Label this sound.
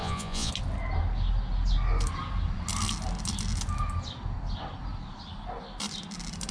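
water pump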